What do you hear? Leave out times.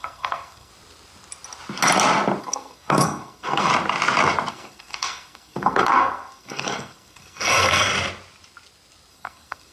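Hand tools and RedMax stick-edger parts handled on a wooden workbench during disassembly: irregular clatters, clicks and knocks of metal and plastic.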